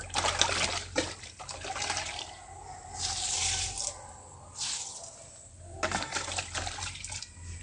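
Liquid scooped from a bucket with a long-handled dipper and poured out in splashes, three times a couple of seconds apart, with a knock or two of the dipper near the start.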